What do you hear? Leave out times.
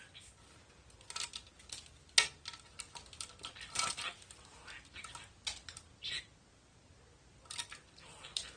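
Budgerigar bathing in a small plastic bath dish: short, irregular, faint splashes and flicks of water as it dips and shakes, with quiet gaps between them.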